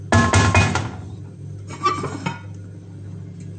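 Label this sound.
pot and lid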